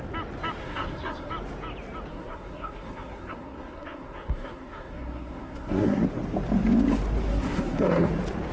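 A quick run of short honking bird calls, goose-like, several a second at first and then sparser. From about six seconds in, louder rough growls from lions take over in uneven pulses and make up the loudest part.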